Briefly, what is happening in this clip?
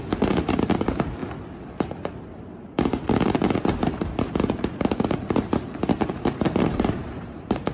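Senatore Fireworks display firing.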